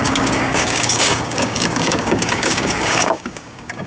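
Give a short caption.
Car keys jangling, with clicks and knocks as the car door is opened and someone climbs into the driver's seat.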